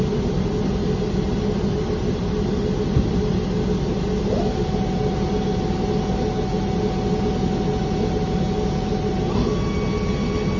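Haas ST-10Y CNC lathe running with its spindle turning: a steady mechanical hum with a thin whine that steps up in pitch twice, about halfway through and near the end. There is a short knock just after the start.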